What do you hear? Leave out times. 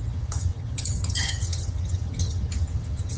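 Cockatiels moving about their cage: faint, scattered clicks and crackles of beaks and claws on wooden perches and toy strips, over a steady low hum.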